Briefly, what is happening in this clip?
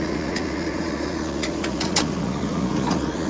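JCB 3DX backhoe loader's diesel engine running steadily as the machine works.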